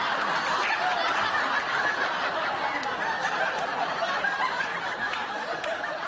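Studio audience of a sitcom laughing loudly and steadily, then cut off suddenly at an edit.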